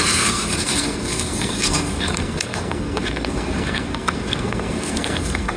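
Eskimo dog puppies moving about in a cardboard box lined with shredded paper. There is a short burst of paper rustling at the start, then scattered light clicks and scratches, one sharper click a little before the middle.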